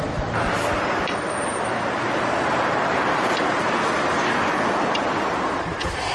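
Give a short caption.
Busy city street traffic: a steady wash of cars passing, with a few brief high ticks.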